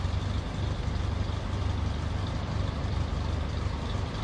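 A heavy engine running steadily at a constant speed, a deep, even low hum.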